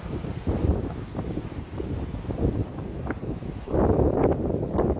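Wind buffeting the phone's microphone in uneven gusts, a low rumbling noise that grows louder for a stretch about three and a half seconds in.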